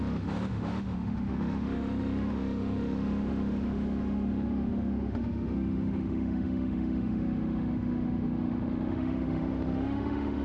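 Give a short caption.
Polaris Sportsman HighLifter ATV engine running under way, heard from the rider's seat. It holds a steady tone with a few brief rises and dips in pitch as the throttle changes.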